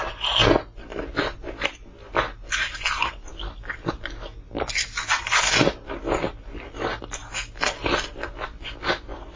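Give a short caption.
Ice being bitten and chewed close to the microphone: a run of irregular, crisp crunches.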